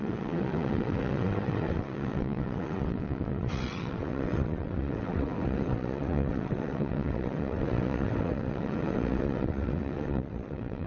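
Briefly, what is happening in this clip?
Passenger coach running at speed, heard from its open doorway: a steady rumble and clatter of wheels on rail joints.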